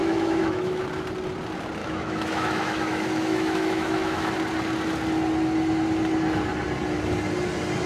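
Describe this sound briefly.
Kubota SVL95-2s compact track loader running a hydraulic brush cutter that is mowing and shredding standing corn stalks: a steady engine note with a whine over the chopping noise.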